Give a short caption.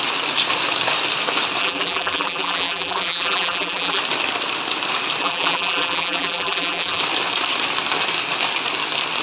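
Heavy rain falling steadily, with a few louder single drop hits standing out now and then.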